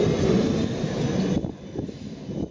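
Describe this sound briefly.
Electric D-class (Siemens Combino) trams: a rising electric motor whine with steady high tones as one pulls away.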